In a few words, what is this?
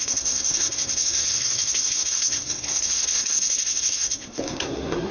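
rattle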